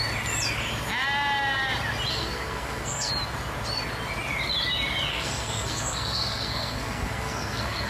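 A Zwartbles sheep bleating twice: two bleats of just under a second each, about seven seconds apart. Faint bird calls come between them.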